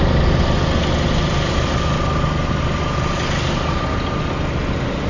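2020 FAW Besturn X80's 2.0-litre naturally aspirated 16-valve four-cylinder engine idling steadily, heard from beneath the front of the car.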